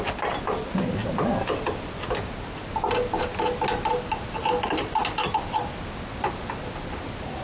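A screwdriver digging and picking at packed mouse-nest debris in a Murray lawn tractor's engine, giving irregular clicks and scrapes of metal on metal. Midway the clicks come fast, with a faint metallic ring, then die out about five and a half seconds in apart from one last click.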